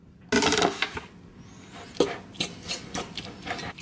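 A loud clatter about half a second in, as the plastic cutting board is set down, then a metal utensil scraping and clicking against a ceramic bowl as tuna salad is stirred.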